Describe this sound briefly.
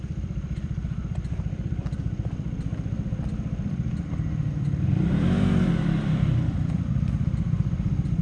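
A motorcycle engine idling with a steady low rumble.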